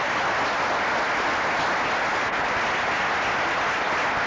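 Dinner guests applauding: steady, dense clapping from many hands.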